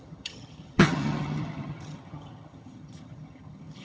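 A single loud bang about a second in, with an echo that dies away over about a second.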